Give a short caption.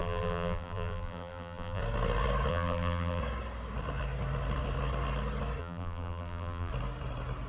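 Heavy diesel engines of construction machinery running under load, revving up and dropping back several times.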